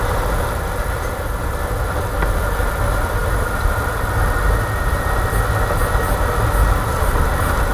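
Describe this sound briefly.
Motorcycle engine running steadily at road speed, with low wind rumble on the microphone.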